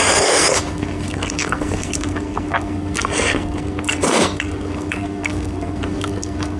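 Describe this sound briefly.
Close-up eating sounds of a man eating rice and fish by hand: wet chewing and lip smacks with many small clicks, and a few louder bursts as handfuls of rice go into his mouth.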